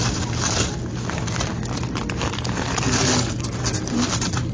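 Plastic brown sugar bag crinkling in irregular bursts as brown sugar is poured from it into a glass bowl.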